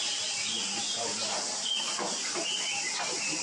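Outdoor woodland ambience: birds chirping in short high calls over a steady high hiss, with a few brief sharp rustles or clicks, the loudest about one and a half seconds in.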